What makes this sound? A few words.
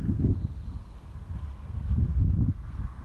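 wind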